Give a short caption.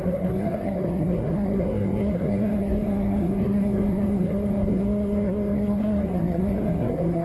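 Citroën Saxo's standard engine, with a Pipercross air filter and a four-branch exhaust manifold, running hard at track speed, heard from inside the cabin. Its pitch drops and climbs again several times with gear changes and lifts off the throttle.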